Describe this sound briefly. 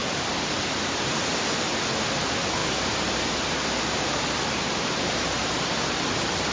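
A steady, even hiss at a constant level, with no distinct knocks or other events.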